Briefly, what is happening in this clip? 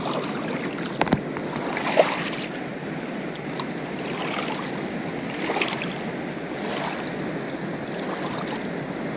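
River water rushing steadily past the bank, with small splashes and laps of water breaking at the pebbly edge.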